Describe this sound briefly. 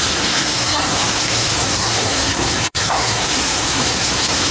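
Heavy rain falling on wet paved ground: a steady hiss of countless small drop impacts, with a faint steady hum underneath.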